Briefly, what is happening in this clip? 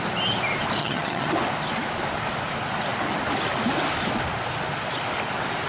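Steady rushing outdoor ambience by the shore.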